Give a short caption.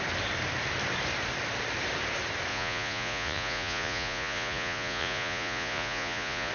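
Steady rain falling under a corrugated metal-sheet roof, an even hiss with no break.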